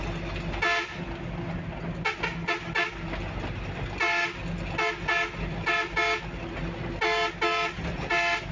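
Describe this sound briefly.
Truck's diesel engine running steadily, heard from inside the cab.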